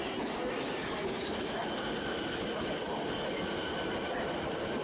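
Siemens Nexas electric suburban train running along the platform at close range: a continuous rumble of wheels on rail with a steady high whine over it.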